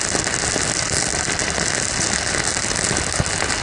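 Small pine-resin fire burning in a folded sheet-metal stove under a steel pot: a steady crackle of many tiny pops over a faint hiss.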